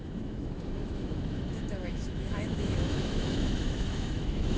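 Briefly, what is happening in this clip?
Wind rushing over an action camera's microphone in paraglider flight: a steady, deep rush of noise throughout.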